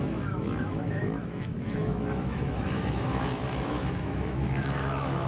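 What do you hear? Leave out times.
Several racing side-by-side UTV engines running hard together, their pitches rising and falling over each other as they accelerate and lift through the dirt track's jumps and turns.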